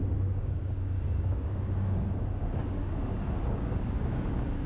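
Jump plane's engine drone mixed with wind rushing in through the open jump door, loud and steady.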